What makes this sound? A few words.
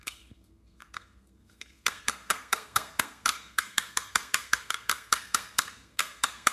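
plastic case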